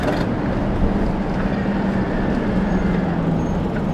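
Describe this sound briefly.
Steady wind and road noise from an e-bike rolling along a paved city street.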